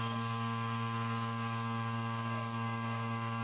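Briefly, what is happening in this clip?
Portable electric air compressor running with a steady mechanical hum.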